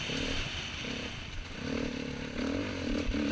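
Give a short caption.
Enduro dirt bike engine being ridden hard on a rough dirt track. The revs rise and fall as the throttle is opened and chopped, with many short cut-backs.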